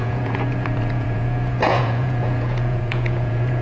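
Packaging of a new oxygen-analyzer fuel cell being handled as the cell is unpacked: one short crinkle about two seconds in and a few faint clicks, over a steady low hum.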